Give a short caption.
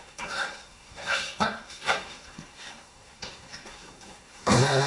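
Tire changer mounting a large all-terrain tire on a wheel: irregular metal clanks and scrapes as the tire and tools are worked against the machine.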